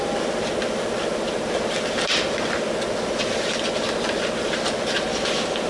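A sheet of coloured paper being folded and creased by hand: a sharp tap about two seconds in, then faint crackles and rustles of the paper for a few seconds, over a steady low hum.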